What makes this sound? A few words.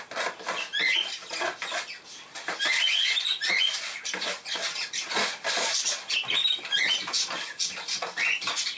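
hand brush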